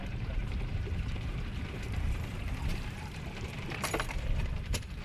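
Small outboard-powered boat under way: a steady low rumble with wind and water noise, and a few sharp clicks about four seconds in and again near the end.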